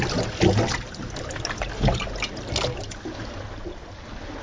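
Shallow water sloshing and trickling in a plastic tub as a loggerhead sea turtle shifts its flippers, with a few sharp knocks in the first three seconds.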